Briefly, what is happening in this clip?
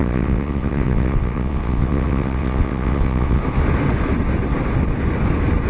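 Steady, loud riding noise from a motorcycle on the move: its engine running, mixed with wind rushing over the microphone.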